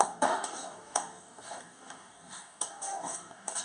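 Spatula stirring and scraping thick masala paste in a metal kadai, with several sharp knocks of the spatula against the pan, the strongest about a third of half a second in.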